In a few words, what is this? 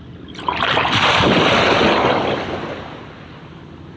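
water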